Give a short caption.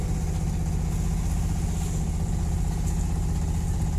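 Fishing boat's engine running steadily while the boat cruises, a constant low hum with an even hiss over it.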